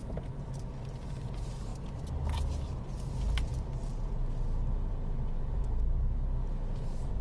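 Car engine running and road noise heard from inside the cabin, a low rumble that grows louder from about two seconds in as the car pulls away, with a few light clicks early on.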